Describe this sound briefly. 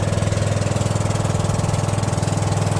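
The outrigger fishing boat's engine running at a steady, unchanging speed while underway, loud and close.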